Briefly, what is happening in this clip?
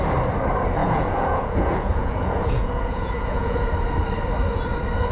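Running noise inside a JR Yamanote Line electric commuter train carriage: a steady rumble of wheels on rails with a steady whine over it and a few brief clicks.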